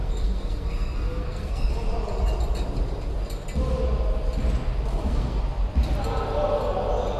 Maribor, Biotech school - morning sports
Maribor Biotech school, students practising in the morning, school yard ambience.
(SD702, DPA4060)